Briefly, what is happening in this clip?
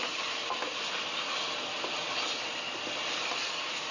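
Beef bhuna gosht frying in oil in an aluminium pot, with a steady sizzle, while a spatula stirs and scrapes through it with scattered light clicks against the pot.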